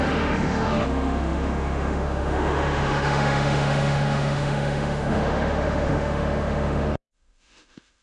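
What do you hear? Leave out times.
Side-by-side UTV's engine running steadily under way, over a steady rushing noise.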